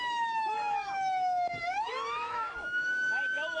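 Police car siren on its wail setting, one slow sweep falling for about two seconds and then rising again, loud and steady throughout.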